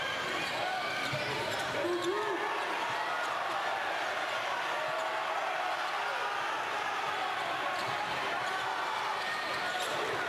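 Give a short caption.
Game sound from a basketball arena: a basketball bouncing on the hardwood court under the steady hubbub of the crowd's voices.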